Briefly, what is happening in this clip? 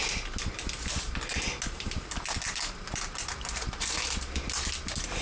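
Metal teaspoon scraping and tapping against a paper-lined foil container as it presses down a soft biscuit-crumb mix: irregular light clicks and scrapes, in bunches.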